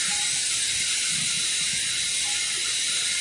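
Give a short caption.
A baked-snack extrusion line running: a steady, loud hiss with a few thin steady whining tones in it.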